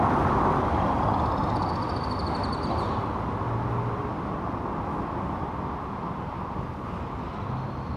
PUHU Otel, Kadıköy, İstanbul, Turkey - 922 AB sunday morning atmosphere
Sunday morning atmosphere recorded from a window of a hotel room (2nd floor).
AB stereo recording made from internal mics of Tascam DR 100 MK III.